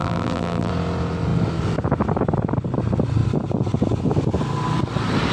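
Motorcycle engine running steadily while riding. From about one and a half seconds in, wind buffets the microphone in a rapid flutter.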